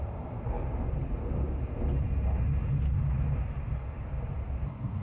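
Running noise inside a Twilight Express sleeper carriage in motion: a steady low rumble of wheels on rails that grows louder in the middle, with a few faint clicks.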